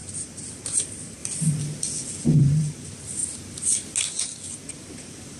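Tarot cards being handled: crisp clicks and rustles of card stock sliding and snapping, loudest about four seconds in. A short low hum of a voice about two and a half seconds in.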